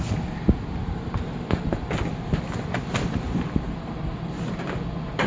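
A person moving about a basement: scattered light knocks and clicks of footsteps and handling over a low background hum, with a man's voice starting right at the end.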